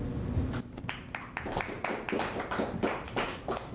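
Scattered hand-clapping from a small audience, starting about a second in as a string of separate, uneven claps rather than a dense roar.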